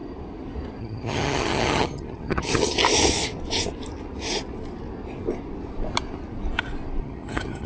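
Rustling and scraping of handled material: two bursts of rustling about one and a half and two and a half seconds in, then scattered light clicks and taps.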